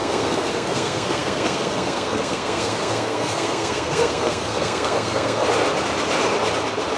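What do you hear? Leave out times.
Freight train cars rolling past close by: a steady rumbling clatter of steel wheels on rail, with repeated clacks as the wheels cross the rail joints.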